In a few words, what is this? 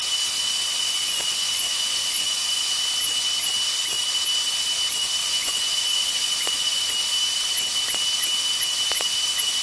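table saw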